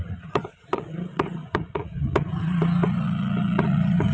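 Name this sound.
knocks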